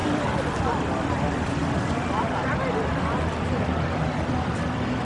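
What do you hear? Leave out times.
Busy city street at an intersection: a steady bed of traffic noise from cars passing and waiting, mixed with the voices of pedestrians standing around.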